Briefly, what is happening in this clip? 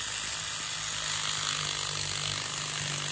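Engine coolant pouring out of the loosened coolant housing.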